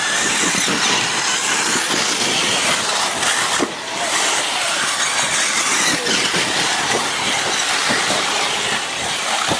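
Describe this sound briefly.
Several radio-controlled model race cars running flat out around the circuit, their small motors giving a steady high-pitched whine that wavers up and down as they accelerate and brake.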